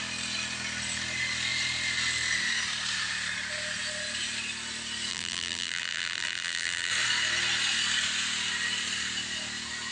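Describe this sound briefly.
Small four-stroke engine of a power sprayer running steadily, under the hiss of high-pressure mist from the spray lance.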